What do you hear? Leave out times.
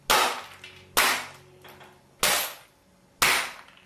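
A long-handled tamper with a flat metal foot pounded down onto cardboard laid over a hard floor.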